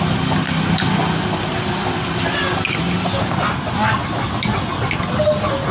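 A metal spoon clinking against a stainless-steel bowl while stirring raw chicken wings with egg: a few sharp, separate clicks over a low steady background.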